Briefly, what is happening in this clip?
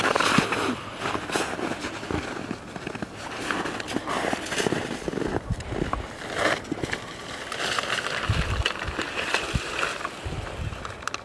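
Black plastic sheeting rustling and crinkling, with footsteps in snow, as a bucket of food scraps is emptied onto a compost heap; irregular, with a few sharp clicks.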